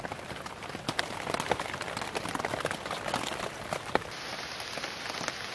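Steady rain falling, with many sharp ticks of single drops landing close by. The sound of the rain changes abruptly a little past two-thirds of the way through.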